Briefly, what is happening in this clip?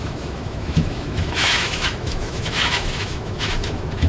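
Tant paper rustling and rubbing under fingers and a bone folder as the creases of an origami tessellation are pressed and adjusted, in irregular short strokes.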